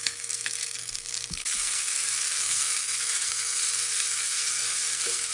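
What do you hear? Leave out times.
Soaked bracken (gosari) sizzling in hot sesame and vegetable oil in a nonstick wok as it is stir-fried with chopsticks.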